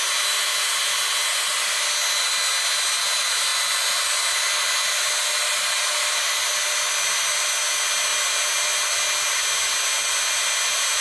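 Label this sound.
hydraulic pump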